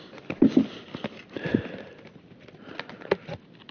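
Takeaway packaging being handled: a cardboard food box and its bag rustling and crinkling in scattered soft bursts, with a short knock about half a second in.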